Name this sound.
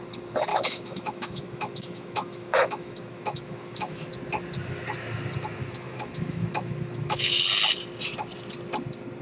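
pocket watch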